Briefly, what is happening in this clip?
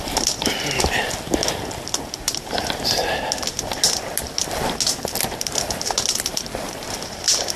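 Irregular snapping, crackling and rustling of dead twigs and small branches being broken and handled while gathering firewood in the snow.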